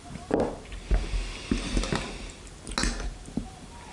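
A fork clicking and scraping on a plate as a forkful of salad is picked up, mixed with wet chewing sounds. Two louder knocks stand out, about half a second in and about three seconds in.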